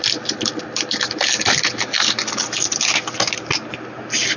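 A run of quick, irregular light clicks and scratchy rustles, close to the microphone.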